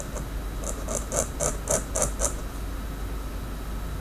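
Steel dip-pen nib (Tachikawa Maru pen) scratching across notebook paper in a run of quick short strokes, about four a second for a second and a half.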